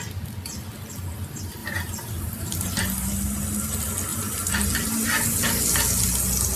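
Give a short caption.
Margarine melting in a hot ceramic-coated frying pan.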